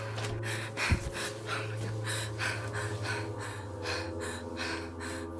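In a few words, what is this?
breathing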